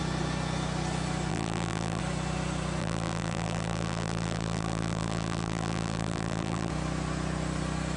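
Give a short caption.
Woodland Mills HM130 band sawmill running steadily on its Kohler petrol engine, the band blade cutting through a log.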